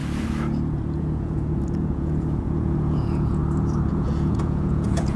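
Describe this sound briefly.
Sport motorcycle's engine idling steadily.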